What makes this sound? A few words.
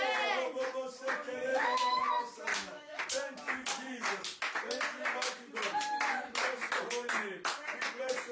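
clapping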